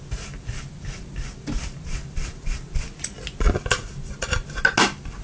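Fluffy makeup brush swishing back and forth over pressed eyeshadow pans in a plastic palette, about three soft brushy strokes a second. In the second half come several sharp clicks and knocks, the loudest about four and a half seconds in.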